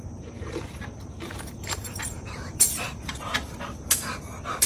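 A bunch of keys jingling and clinking: a few sharp metallic rattles, the loudest three in the second half.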